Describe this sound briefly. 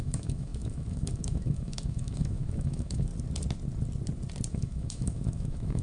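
Wood fire of split logs burning in a fireplace: a steady low rumble of flames with irregular sharp crackles and pops throughout.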